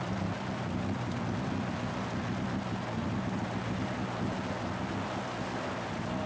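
Tuk-tuk engine running steadily at low speed, heard from inside the open passenger cab, with a steady hiss of rain falling.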